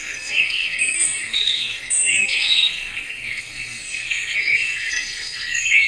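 Recorded birdsong from a relaxation app, played through a Google Home smart speaker. Many small birds chirp and twitter together in a continuous, high-pitched chorus that starts about a third of half a second in.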